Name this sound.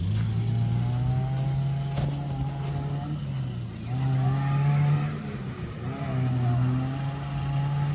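car engine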